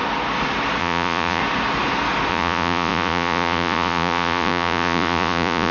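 NYC Subway R160B (Alstom-built) train approaching and rolling by on a nearby track, a steady running noise that grows slowly louder as the cars draw alongside.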